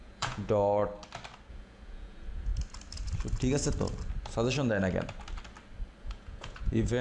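Computer keyboard typing: scattered keystroke clicks with a quick flurry in the middle, between short bits of a man's voice.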